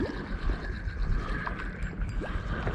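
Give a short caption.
Small waves lapping and gurgling against a stone quay, with scattered faint ticks and a steady high-pitched hum underneath.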